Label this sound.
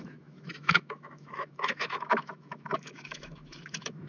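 metal parts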